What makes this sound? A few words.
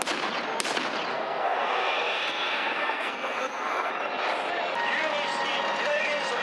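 gunfire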